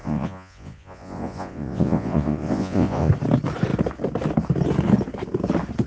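Footsteps crunching in fresh snow on a wooden deck: a quick, irregular run of crunches that gets louder about one and a half seconds in.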